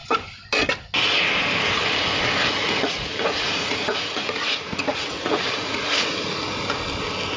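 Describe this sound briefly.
Onion paste frying in hot oil in a metal kadai, sizzling steadily while a steel spatula stirs it, scraping and clicking against the pan.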